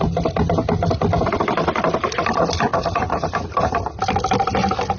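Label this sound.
line spool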